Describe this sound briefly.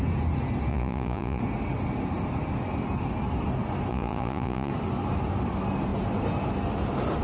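Electric commuter train running along the track, heard from inside the carriage: a steady low rumble of wheels and car body, with no change in pace.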